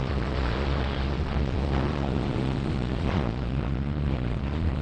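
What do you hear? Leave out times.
Heavy wind buffeting on the microphone of a motorcycle riding at road speed, with engine and road rumble underneath.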